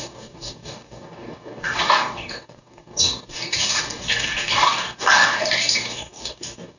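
Water splashing in a bathroom sink as a safety razor is rinsed clean, in irregular bursts from about one and a half seconds in and stopping shortly before the end. A few faint razor strokes on stubble come before it.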